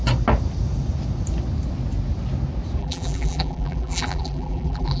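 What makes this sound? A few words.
knife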